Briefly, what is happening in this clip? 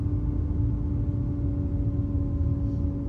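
Boeing 757-200 cabin noise: a steady low rumble of engines and airflow, with an engine whine that gradually falls in pitch over the whole stretch as the engines wind down.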